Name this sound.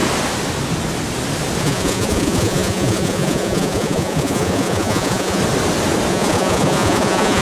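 ocean waves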